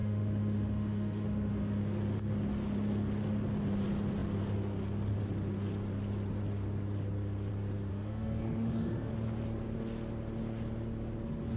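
Jet ski engine running steadily at cruising speed under way, with rushing water around the hull. The engine note steps up slightly about seven and a half seconds in.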